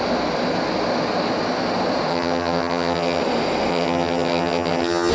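Trangia gas burner on a gas canister burning at full flame under an aluminium kettle: a steady rushing hiss of the gas flame, with the water close to the boil. The sound turns brighter about five seconds in.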